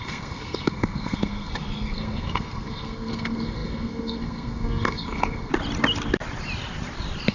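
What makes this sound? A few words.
softball glove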